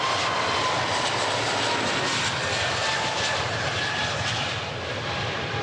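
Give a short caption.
Airbus A320neo's CFM LEAP-1A turbofans at takeoff power during the takeoff roll and climb-out: a low rumble under a steady fan whine that grows louder.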